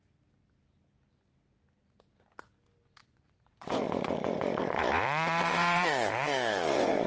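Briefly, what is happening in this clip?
Small top-handle chainsaw.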